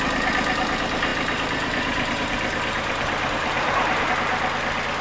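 Kubota B2350 compact tractor's three-cylinder diesel engine idling steadily.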